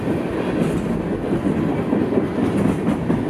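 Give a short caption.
Freight train rolling past at close range.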